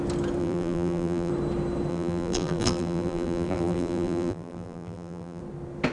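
A steady machine hum with one clear held tone and two light clicks close together about two and a half to three seconds in; the hum cuts off suddenly about four and a half seconds in, leaving quieter room tone.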